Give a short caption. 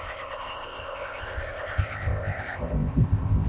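Electric motor and gear whine of an Axial SCX10 II 1/10 scale RC crawler driving over ice, wavering up and down in pitch as the throttle changes.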